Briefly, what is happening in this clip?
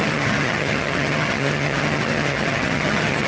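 Water pouring over a low fall into churning white water: a steady, unbroken rushing.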